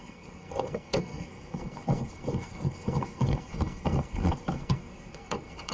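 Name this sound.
dashboard parts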